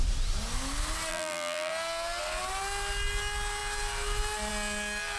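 Small handheld electric trim router switched on and spinning up with a rising whine, then running at a steady pitch as its chamfer bit cuts into the fiberglass hull around a thru-hull hole.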